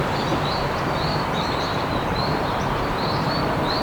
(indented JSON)
{
  "title": "Botanic Gardens",
  "date": "2020-03-27 17:00:00",
  "description": "The gentle and soothing paradise of Belfast seemed unchanged, while there would more people on a Friday afternoon. Nature always stood above any of the sounds us humans would generate in this magnificent playground.",
  "latitude": "54.58",
  "longitude": "-5.93",
  "altitude": "17",
  "timezone": "Europe/London"
}